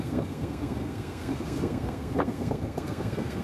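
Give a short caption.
Motorcycle engine running while riding along a wet street, with road and wind noise.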